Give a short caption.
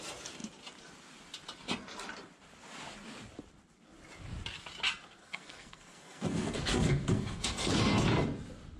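Scrap metal being handled and loaded into a van: scattered metallic knocks and clanks.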